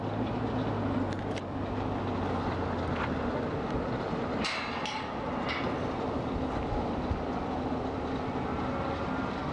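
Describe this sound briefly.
A herd of cattle on the move, making a loud, steady rumbling din.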